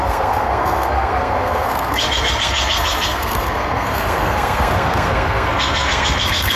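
A bird singing a short, rapid trill twice, a few seconds apart, over a steady low rumble.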